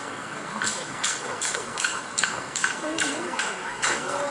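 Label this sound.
clapsticks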